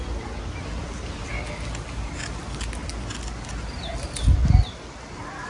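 A few faint, high chirps from a nestling bird begging in its nest, over a low rumble. There are some light clicks, then a brief low thump just past the middle, which is the loudest sound.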